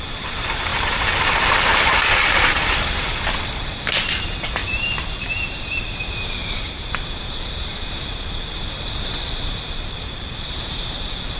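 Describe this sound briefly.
Night forest insect chorus, crickets and other insects trilling steadily at several high pitches.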